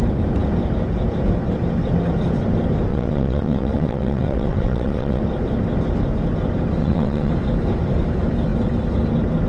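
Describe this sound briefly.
Inside a diesel railcar running along the line: the steady drone of the diesel engine mixed with wheel and rail noise.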